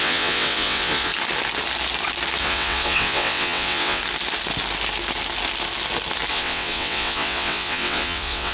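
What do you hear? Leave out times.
Spicy stir-fried pork (jeyuk-bokkeum) sizzling in its oil on a black grill plate.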